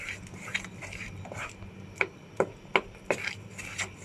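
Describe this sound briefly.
Wooden spatula stirring and scraping a thick chana dal halwa mixture in a nonstick pan, with frequent irregular scrapes and taps against the pan, kept going so the dal does not stick to the bottom. A low steady hum runs underneath.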